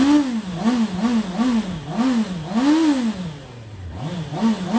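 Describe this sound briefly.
Honda CBR650R's inline-four engine being blipped in neutral.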